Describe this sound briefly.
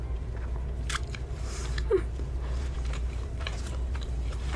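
Close-miked chewing and mouth clicks from a person eating a McDonald's hamburger and fries.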